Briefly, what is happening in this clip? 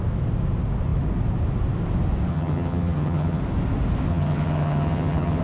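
Steady traffic noise from cars and motorbikes passing on a wet road, tyres hissing on the wet surface.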